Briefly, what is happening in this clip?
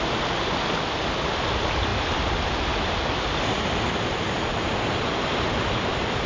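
Steady rush of water from a fast-moving mountain stream tumbling over rocks.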